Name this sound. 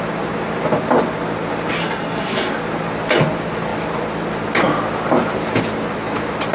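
magnet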